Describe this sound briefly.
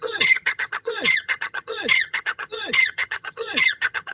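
Grey francolin calling close up.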